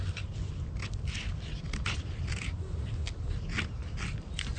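A cheap folding knife blade shaving curls off a dry stick of elm or maple, short scraping cuts about twice a second.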